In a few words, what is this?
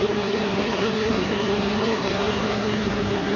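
drone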